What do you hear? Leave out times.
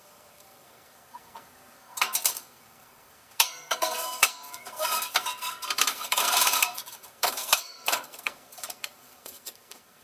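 Sheet-metal stove parts clattering and scraping as they are handled and fitted together, with scattered knocks.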